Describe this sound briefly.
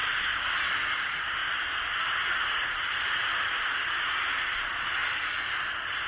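Rook colony calling, many birds cawing at once so densely that the calls run together into a steady din.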